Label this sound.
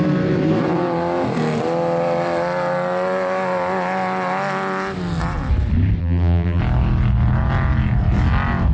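race car engine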